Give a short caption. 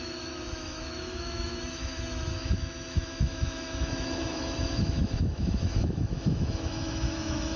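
Parrot Anafi quadcopter hovering close by: a steady multi-toned whine from its propellers with slight wavers in pitch, over low wind rumble on the microphone.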